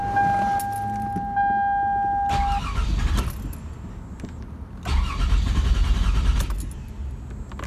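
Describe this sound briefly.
2002 Toyota Camry 3.0 L V6 (1MZ-FE) being cranked by the starter in a couple of attempts without catching, because the engine coolant temperature sensor connector is unplugged.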